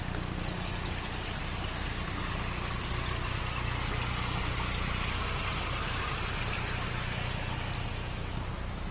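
Steady rushing noise like flowing water, swelling slightly midway, over a low steady hum.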